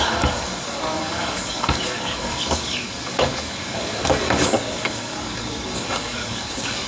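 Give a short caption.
Scattered clicks and knocks from a Dowell IC-20SS induction cooker's casing being handled, turned over and set down on a workbench.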